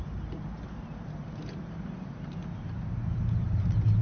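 Low outdoor rumble that dips in the middle and grows louder near the end, where a steady low hum comes in.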